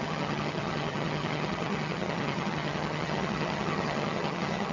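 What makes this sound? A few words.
diesel locomotive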